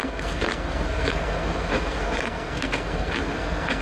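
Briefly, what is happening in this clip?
Freezer frost being chewed with the mouth closed.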